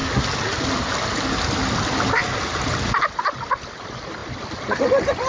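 Water rushing steadily down the open chute of a water slide, with a few brief voices cutting in.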